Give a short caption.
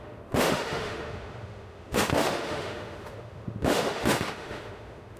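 Fireworks going off one after another.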